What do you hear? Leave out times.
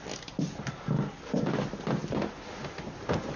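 Scattered soft knocks, thumps and fabric rustling from towels and a knitted dog cover being handled around a dog lying on its bed.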